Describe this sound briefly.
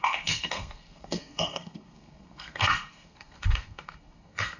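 Hands handling small plastic jars and a makeup palette over glass baking dishes: scattered clicks, taps and rustles of lids and cases, and small foam beads poured into a dish.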